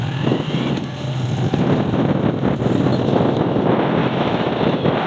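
Wind rushing over the microphone of a fast-moving vehicle, a steady buffeting noise with the low drone of the vehicle underneath.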